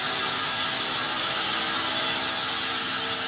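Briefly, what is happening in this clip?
Vertical band saw cutting through a large, hard pine log as the log is fed past the blade: a steady dense hiss of the blade in the wood.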